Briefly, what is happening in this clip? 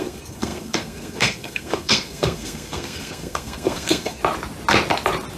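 Old English Sheepdog puppy chewing a whole quail, the bones crunching in quick, irregular crisp cracks.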